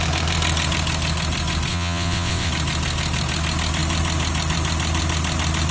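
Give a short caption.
BMW M20B25 straight-six engine idling steadily, with a fast, even ticking over the engine note.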